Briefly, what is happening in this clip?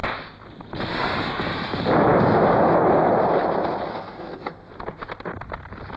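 An explosion in a film battle scene.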